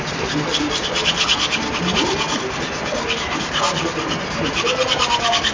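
Aritsugu santoku blade being stroked back and forth on a whetstone, in faint, quick, regular scraping strokes, while the stepped factory bevel is ground into a smooth convex (hamaguri) edge.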